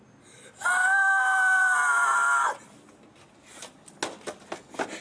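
A boy's long, steady, high-pitched scream of about two seconds, then a quick run of sharp knocks.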